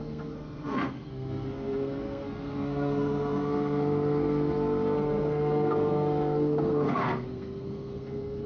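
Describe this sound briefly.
Electric juicer motor running with a steady whine.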